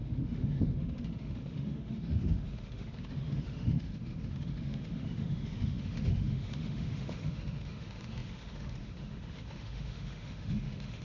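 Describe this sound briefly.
Thunderstorm: steady rain with thunder rumbling.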